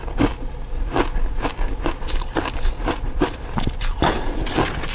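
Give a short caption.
Crumbly purple ice being crunched and chewed close to the microphone, a dense crackle running through, with a spoon scooping it from a plastic tub.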